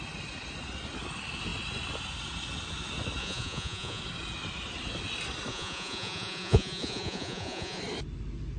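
Steady road and wind noise of a car cruising at motorway speed, with a single sharp knock about six and a half seconds in. Near the end the sound turns suddenly duller.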